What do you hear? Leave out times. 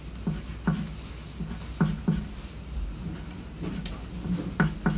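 Black wax crayon scratching short strokes onto paper laid on a wooden table: a string of brief scrapes and taps.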